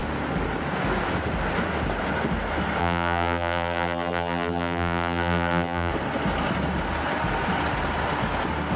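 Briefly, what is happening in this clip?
KiHa 85 series diesel multiple unit passing slowly: its diesel engines run and its wheels roll over the rails in a steady, loud rumble with a low, regular beat underneath.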